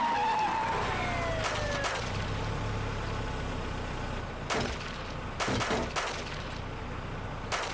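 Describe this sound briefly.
An exchange of gunfire: a long string of single gunshots at irregular intervals, some in quick succession.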